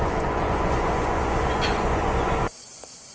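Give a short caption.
Two diesel-electric locomotives, an SŽ 664 and an HŽ 2062, idling at the head of a standing train.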